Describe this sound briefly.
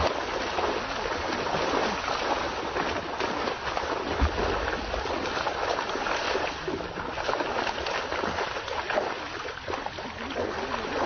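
Continuous splashing and churning of water as fish thrash at the surface inside a net in shallow water.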